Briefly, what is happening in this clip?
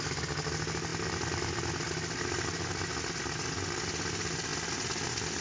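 Light super stock pulling tractor's turbocharged engine running hard through a pull.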